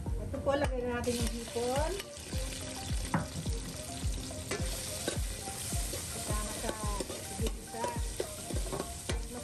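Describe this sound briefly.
Garlic and shrimp sizzling in hot oil in a stainless steel wok, with a metal spoon scraping and clicking against the pan as they are stirred.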